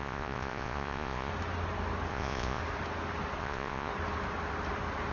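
Steady low workshop hum with a few faint metallic clicks as a T-handle hex key turns the bolts that hold the steering wheel to the column.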